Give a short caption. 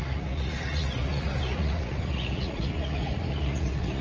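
Outdoor ambience: birds chirping briefly and sporadically over a low, steady rumble.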